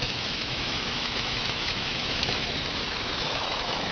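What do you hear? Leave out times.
VEX robot harvester running: its motors drive a plastic tread-link conveyor belt, a steady dense mechanical clatter with a few sharp clicks.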